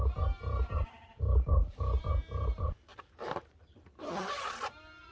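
A fast run of loud, pitched, grunt-like animal calls, about five a second, that stops about three seconds in. Then come two bursts of hissing noise.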